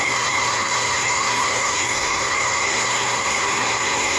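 Electric stand mixer running steadily, its flat beater turning stiff cookie dough; a constant motor hum with a steady whine.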